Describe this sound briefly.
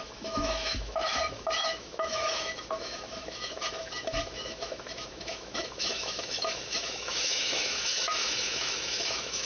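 A wooden spoon scraping and knocking browned flour-and-oil roux out of a skillet into a pot of hot gumbo.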